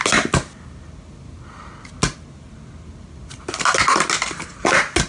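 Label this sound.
stacking cups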